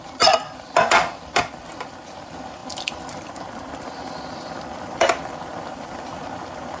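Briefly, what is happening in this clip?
Tinned chopped tomatoes tipped out of the cans into a metal stew pot.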